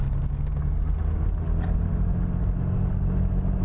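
Mercedes-Benz diesel engine pulling steadily under throttle, heard from inside the car's cabin as a low, even diesel rumble.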